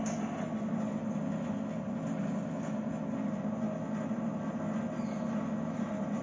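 Reverse-osmosis water purifier's booster pump humming steadily as the unit runs.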